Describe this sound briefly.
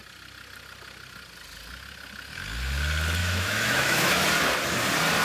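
Land Rover turbo-diesel 4x4 engine revving hard in repeated bursts as it claws up a steep muddy slope, the revs climbing and dropping again and again.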